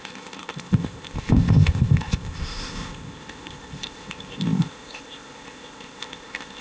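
Tabletop handling knocks: a cup-noodle bowl and chopsticks set down on a small table, with a cluster of thuds about one and a half seconds in, then a ceramic mug bumped and picked up about four and a half seconds in.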